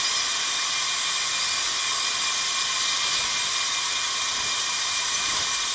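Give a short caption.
Steady high-pitched hiss with almost no low end.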